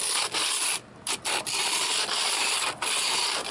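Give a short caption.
The plastic housing of an old Genie infrared unit, with a pencil held against it, being dragged by hand along a rough concrete floor while the pencil scribes a line on a wooden garage door bottom. The result is a steady rasping scrape broken by a few brief pauses.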